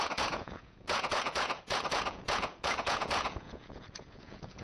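Rapid strings of handgun shots, about four to five a second, fired in bursts with brief pauses between them; the firing stops about three and a half seconds in.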